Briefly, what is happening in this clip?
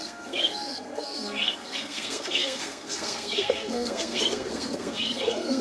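A mixed chorus of caged birds: doves cooing under repeated short, high chirps from small birds.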